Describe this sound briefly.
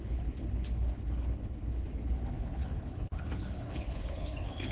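Small wood fire crackling in a clay stove.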